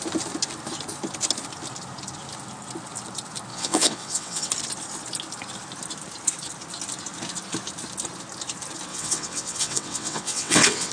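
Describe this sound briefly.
Ferrets chewing and tearing at a raw chicken carcass: a quiet string of small wet clicks and crunches.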